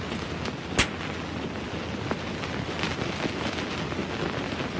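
Steady hiss of an old film soundtrack, dotted with faint crackles and one sharp pop about a second in.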